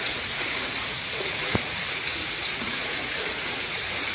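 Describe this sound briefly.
Steady high-pitched outdoor hiss like running water.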